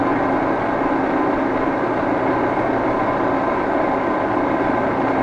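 Baby Axelson engine lathe running at a steady speed, a constant gear-driven hum with several fixed whining tones.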